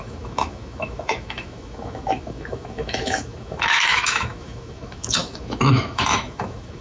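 Light clatter of cutlery and dishes being handled at the table: scattered faint clicks, with a brief louder rustling noise about halfway through and a few short knocks near the end.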